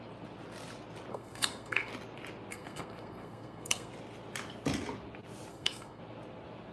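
Small handling noises: a scattered handful of short clicks and taps, with a soft thump about five seconds in, over a steady room hum.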